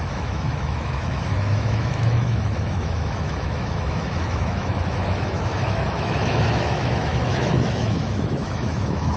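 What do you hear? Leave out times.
Steady road traffic noise from a city street, an even rumble and hiss with no distinct events.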